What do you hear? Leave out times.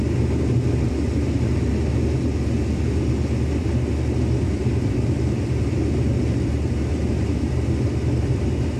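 Large diesel engine of harvest farm machinery running steadily at constant speed, a continuous low drone.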